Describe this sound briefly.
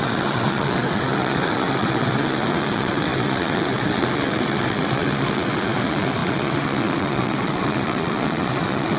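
Low Force waterfall on the River Tees.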